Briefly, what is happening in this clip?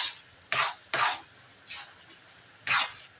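A spatula stirring and scraping thick, sticky biko (glutinous rice cooked down in coconut milk and sugar) around a metal wok, in quick, irregular strokes.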